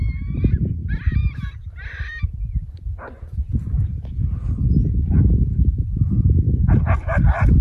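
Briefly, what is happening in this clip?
Distant canines barking and yelping as dogs fight a wild canid.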